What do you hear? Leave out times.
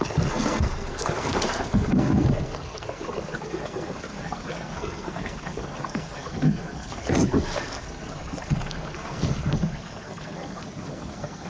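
Kayak paddling on calm water: paddle blades dipping and splashing at an irregular pace, with drips and occasional sharper knocks.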